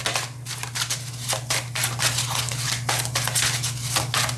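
A deck of oracle cards being shuffled by hand: a run of quick, soft card clicks and flicks, over a steady low hum.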